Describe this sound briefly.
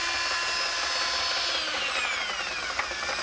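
Cordless drill spinning a paddle mixer through epoxy resin in a plastic bucket.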